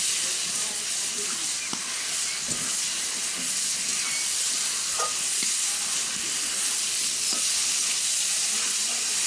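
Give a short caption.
Food sizzling steadily in hot oil in a kadai, stirred with a long metal spatula that clicks and scrapes against the pan now and then.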